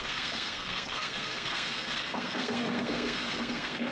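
Building-site background noise: a steady rushing hiss with scattered small clicks, joined a little past halfway by a low steady hum.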